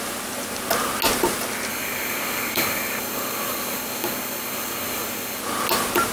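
Sharp clicks of the Elecraft K2 transceiver's front-panel push buttons being pressed and released, over a faint steady background. The loudest come as two quick pairs, about one and a half seconds in and again about six seconds in.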